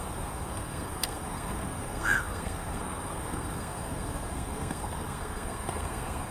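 Night city ambience by a river: a steady wash of distant traffic noise under a thin, steady high-pitched whine. A short animal call, likely a bird, sounds about two and a half seconds in and again briefly near the end, with a faint click just before the first.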